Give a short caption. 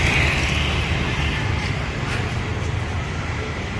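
Street traffic: a steady hum of passing vehicles that swells and fades as they go by.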